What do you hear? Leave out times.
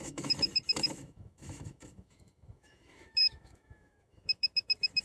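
Handheld circuit breaker finder receiver beeping rapidly in high-pitched pulses, in several short spells, as it is slid along the breakers: it beeps over the breakers that pick up the transmitter's signal from the outlet's circuit. Light clicks and rubbing of the receiver on the breaker toggles come between the spells.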